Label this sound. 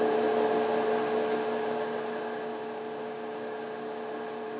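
hum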